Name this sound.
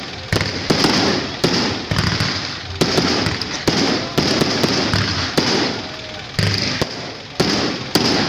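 fireworks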